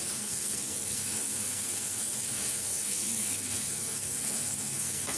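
Chopped onion and ginger-garlic paste sizzling steadily in hot oil in a kadhai over a medium flame, stirred with a wooden spatula: the masala being roasted (bhuna).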